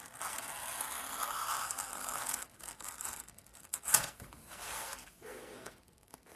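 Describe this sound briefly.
A hobby knife score-cutting along water-resistant paper-faced foam board: a long, steady scraping and tearing of the blade through the paper and foam, with a few short breaks.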